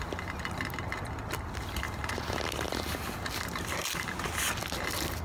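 Rustling and clothing noise close to the microphone, with scattered small clicks, and a short rip about three and a half seconds in as the hook-and-loop wrist strap of a Franklin batting glove is pulled open.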